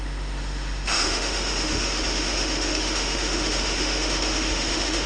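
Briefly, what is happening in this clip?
Kubota B2601 compact tractor's three-cylinder diesel engine running with the mid-PTO-driven front snowblower turning, a steady mechanical clatter.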